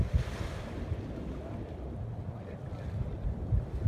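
Wind buffeting the microphone in irregular low gusts, over a steady hiss of distant surf.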